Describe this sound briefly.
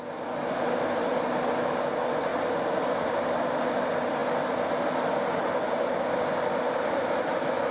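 Class 91 electric locomotive running steadily as it pulls out, its cooling fans and traction equipment giving a continuous hum.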